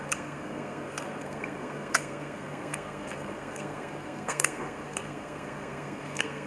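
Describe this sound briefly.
Close-miked chewing and mouth sounds of a person eating rice with macaroni and lentils by hand.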